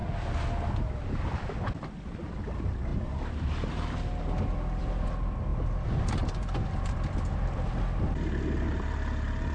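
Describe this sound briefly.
Motorboat engine running steadily under way, with wind on the microphone and water rushing along the hull.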